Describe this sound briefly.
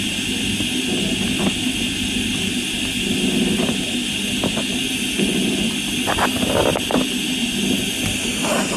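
Steady hiss over a low hum.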